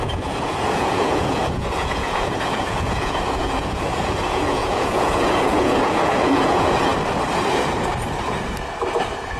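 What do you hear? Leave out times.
Duronto Express coaches rushing past at speed behind a WAP5 electric locomotive: a steady rush of wheels on rail with clickety-clack over the rail joints.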